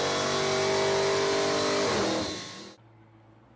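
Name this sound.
V8 engine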